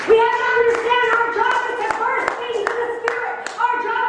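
A woman's voice through a microphone over steady rhythmic hand clapping, about two to three claps a second.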